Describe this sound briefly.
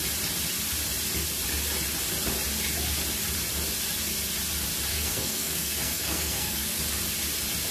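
A steady, unchanging hiss, strongest in the high treble, with a low hum underneath.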